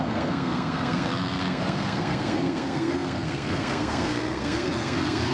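Engines of a pack of motocross bikes racing together, several overlapping engine notes rising and falling as the riders work the throttle through the corner and along the straight.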